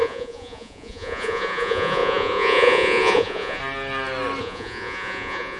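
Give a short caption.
Cows mooing: a series of long moos one after another, some deeper and some higher-pitched, from more than one animal.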